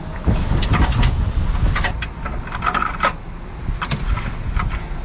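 Irregular metallic clicks and clinks of a wrench loosening the 13 mm bolt that holds the RV's old stock horn, with a brief squeak midway. A low wind rumble on the microphone runs underneath.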